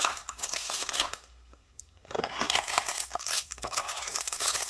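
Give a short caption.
Thin clear plastic bags around contact lens cases crinkling as they are picked up and shuffled by hand.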